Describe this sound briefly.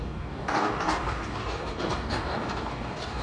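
City ambience heard from above the rooftops: a steady low rumble.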